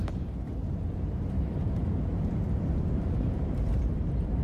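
Airbus A321 landing rollout heard inside the cabin: a loud, steady low rumble of the engines and the wheels running along the runway.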